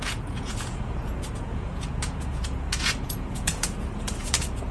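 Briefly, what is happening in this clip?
A dog nosing around on a concrete floor, with faint, irregular small clicks and ticks from its metal collar tag clinking as it moves its head.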